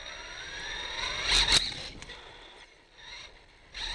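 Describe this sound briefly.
Onboard sound of an HPI E-Firestorm Flux electric RC stadium truck: its brushless motor and drivetrain whine, rising in pitch each time it speeds up, several times over. Sharp knocks and clatter from the truck hitting the road come in between.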